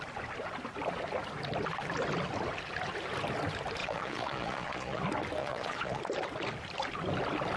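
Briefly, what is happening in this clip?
Plastic kayak hull cutting through water, a steady rushing and lapping at the bow.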